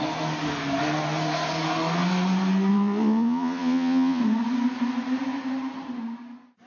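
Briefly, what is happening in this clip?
Rally car engine working hard through a tight bend.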